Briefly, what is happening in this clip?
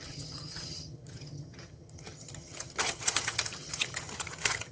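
Plastic chip bag crinkling as it is handled and turned over.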